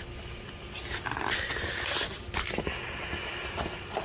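A page of a paperback recipe book being turned by hand: paper rustling in two short bursts, about one and two seconds in, with a few light taps as the page settles.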